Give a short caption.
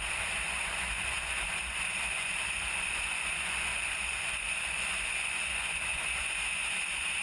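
Motorcycle riding at highway speed: a steady rush of wind and road noise over the engine's low rumble, picked up by a camera on the bike.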